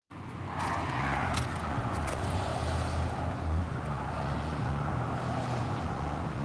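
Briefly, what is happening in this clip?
Street traffic: a steady rumble of road noise.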